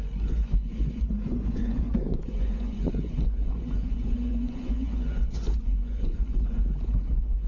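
Mountain bike riding down a dirt trail: a steady low rumble of wind buffeting the microphone, with knocks and rattles from the bike over rough ground, one sharper knock near the end.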